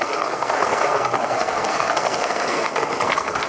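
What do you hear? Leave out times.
Skateboard wheels rolling steadily over stone and concrete pavement, broken by a handful of sharp clacks from the board popping and landing on tricks.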